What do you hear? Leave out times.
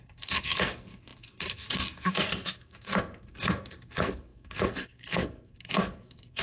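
A spoon stirring and scraping thick chilli-paste seasoning in a glass bowl, faint and sparse.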